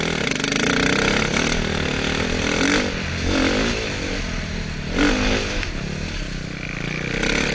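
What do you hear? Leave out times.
Dirt bike engine being ridden, revving up and easing off with the throttle over rough ground.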